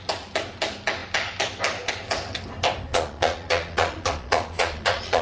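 Rapid, steady knocking, about four sharp knocks a second, kept up without a break.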